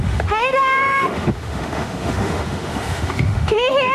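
Wind rumbling on the microphone during parasailing, with a person shouting twice: a long, high held whoop about half a second in, and a rising, wavering yell near the end.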